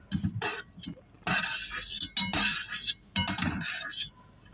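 A small metal strainer-ladle clinking and scraping against the inside of a metal camping cook pot as it scoops through hot water, with splashing. A few light clinks come first, then a longer run of clatter and sloshing from about one and a half seconds in.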